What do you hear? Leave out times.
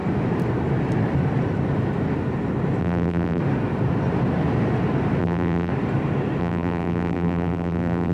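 Steady drone of an HGV truck's diesel engine with road and tyre noise, heard inside the cab while driving at a constant pace.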